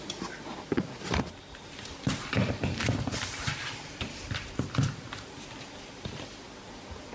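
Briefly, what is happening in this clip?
A series of irregular knocks and thumps.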